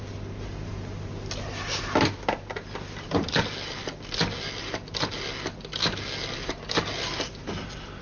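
Rotary telephone dial being wound round and whirring back several times, one spin about every second, as a number is dialled.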